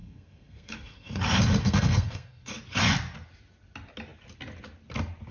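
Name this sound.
file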